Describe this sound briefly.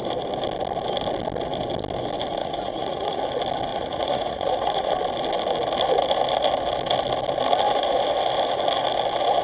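Car driving on a wet road in heavy rain, heard from inside the cabin through a dashcam.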